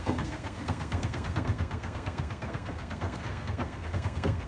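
A pedal boat's paddle-wheel drive being pedalled: a steady low rumble with a rapid, irregular clatter of knocks.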